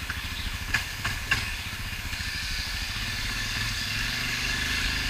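Quad (ATV) engine idling steadily, with a few light clicks about a second in and a higher steady whine joining a little after two seconds.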